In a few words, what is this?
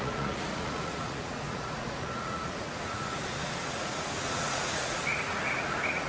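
street traffic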